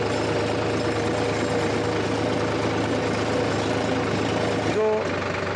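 Solis Yanmar 5015 E 4WD tractor's diesel engine running steadily while the tractor drives in second gear with four-wheel drive engaged, with a steady high hum over the engine note.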